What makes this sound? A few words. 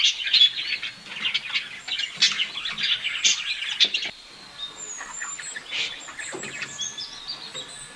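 budgerigar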